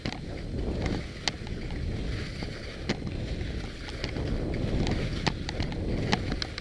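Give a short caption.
Skis sliding over snow on a traverse, a steady low rumble with wind on the microphone, broken by irregular sharp clicks and ticks.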